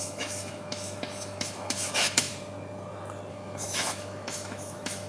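Chalk writing on a chalkboard: a string of faint, irregular scratches and taps as the strokes go on, one sharper tap a little over two seconds in, over a steady low hum.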